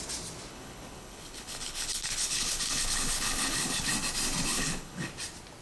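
Serrated bread knife sawing through the edge of a sponge cake sheet on parchment paper, trimming it in quick back-and-forth strokes. The sawing starts about two seconds in and stops about a second before the end, after faint rustling.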